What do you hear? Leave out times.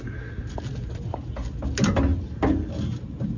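A few short knocks and clicks of hands handling parts under a pickup truck's chassis, over a steady low hum.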